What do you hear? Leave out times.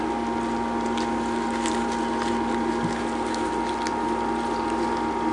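A steady hum made of two held tones, one low and one higher, with faint scattered rustles and clicks of a cat pawing at hay in a wire cage.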